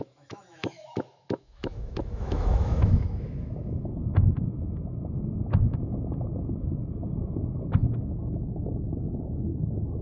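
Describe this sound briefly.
Stone pestle pounding chilies, black pepper and garlic in a stone mortar for curry paste.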